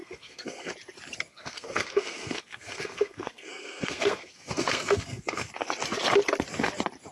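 Irregular crunching and rattling on a rough, stony trail, a jolt about once a second, louder in the second half.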